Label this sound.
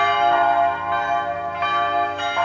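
church bell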